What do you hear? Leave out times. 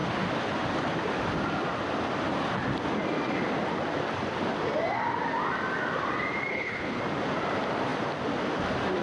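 Fast water rushing and splashing steadily through a Klarer Crazy River wild-water slide channel around a sliding rider.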